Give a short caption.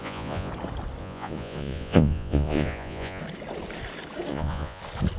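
Kayak paddle strokes splashing and water sloshing against a WaveHopper kayak's hull, in uneven bursts.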